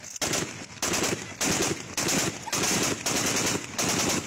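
Loud automatic gunfire: a string of short bursts of rapid shots, each about half a second long with brief gaps between, stopping shortly before the end.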